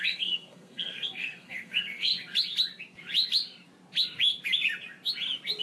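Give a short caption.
Female red-whiskered bulbul calling in quick bursts of short chirpy notes.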